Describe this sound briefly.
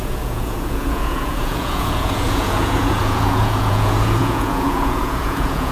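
Sharp metallic clicks from a removed motorcycle front brake caliper and its parts being handled.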